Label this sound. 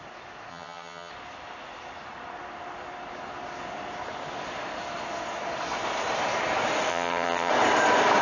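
train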